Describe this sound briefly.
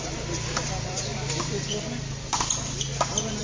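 A rally on a frontón court.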